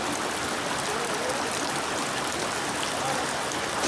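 Steady trickle and drip of water running down a moss- and fern-covered rock wall at the head of a waterfall with little water flowing.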